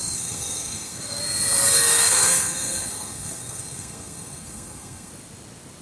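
RC Bell 206 model helicopter flying, its electric motor and rotors giving a faint high whine that swells to its loudest about two seconds in, then fades away.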